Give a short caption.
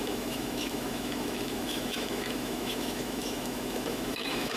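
Scattered small clicks and taps of hard plastic as a cable connector is plugged onto a motherboard header and the plastic I/O shroud is handled and set in place, over a faint steady hum.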